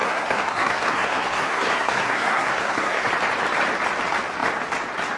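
Applause: many hands clapping in a steady, dense patter.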